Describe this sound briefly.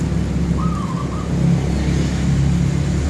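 A steady low mechanical hum, like an engine running.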